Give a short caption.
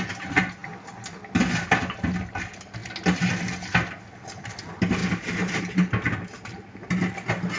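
A metal spoon stirring thick stew with chunks of chicken in a metal pot: wet squelching.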